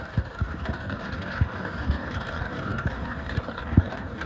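Small tricycle's hard wheels rolling over gravel and concrete: a steady rumble with irregular knocks.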